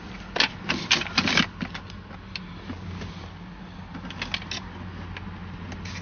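Light clicks and rattles of plastic trim and a wiring harness being handled by hand inside a car's center console, as the loose connector for the all-terrain control module is pulled out, in two short flurries over a steady low hum.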